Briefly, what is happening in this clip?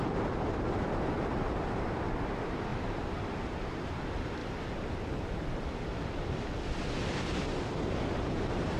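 Ocean surf breaking on a sandy beach and against shoreline rocks.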